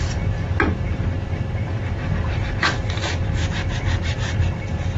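Kitchen knife slicing apple pieces, its blade tapping the plastic cutting board twice, about two seconds apart, over faint room hum.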